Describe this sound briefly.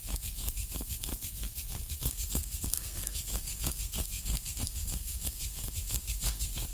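Foot reflexology massage: thumbs and a wooden reflexology stick pressing and rubbing into the sole, heard up close as a steady stream of small skin clicks and crackles.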